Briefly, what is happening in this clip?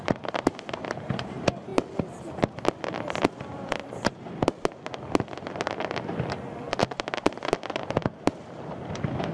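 Fireworks display.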